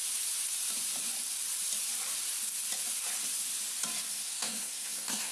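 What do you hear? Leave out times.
Sliced chayote and carrot sizzling in a hot wok, stir-fried with a metal spatula that scrapes and clinks against the pan now and then over a steady frying hiss.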